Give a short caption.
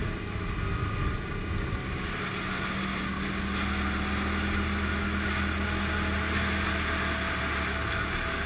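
Motorcycle engine running at a steady road speed, heard on board with wind rushing over the microphone.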